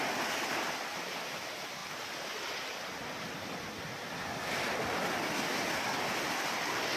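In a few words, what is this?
sea waves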